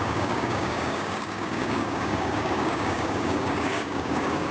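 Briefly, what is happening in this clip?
A field of dirt late model race cars' V8 engines running together as a loud, steady drone.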